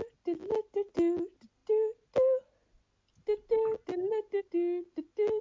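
A voice humming and vocalising a simple piano tune in short, separate notes, imitating piano playing. There is a short pause about halfway through.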